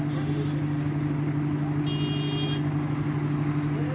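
Steady drone of a large engine running at an even speed, with a brief high-pitched vehicle horn toot about two seconds in.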